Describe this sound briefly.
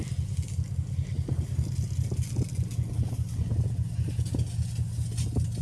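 A steady, loud low rumble under a fainter hiss and crackle of fire-hose water spraying and splashing on a steel ship deck.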